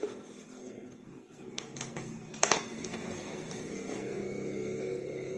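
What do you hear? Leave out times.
A few sharp clicks or knocks.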